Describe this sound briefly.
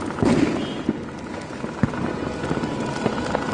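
New Year fireworks and firecrackers going off: scattered sharp pops and bangs over the steady crackling hiss of ground fountains.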